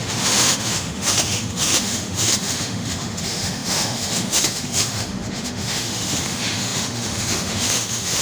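Thin plastic produce bag rustling and crinkling in irregular short crackles while sweet potatoes are picked from a bin by hand, over a steady low hum of shop background noise.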